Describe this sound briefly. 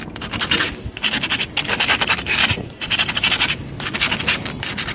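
Hand sanding a scooter's painted steel frame tube with a folded piece of 150-grit sandpaper. Quick back-and-forth scratching strokes come in runs with short pauses, rubbing a thin paint coat and surface rust down to bare metal.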